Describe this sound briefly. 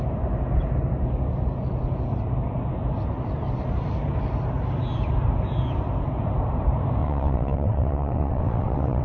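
Steady hum of road traffic in the background, with a low rumble and no clear single event.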